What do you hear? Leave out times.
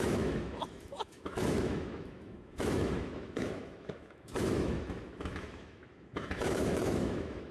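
Aerial fireworks bursting overhead.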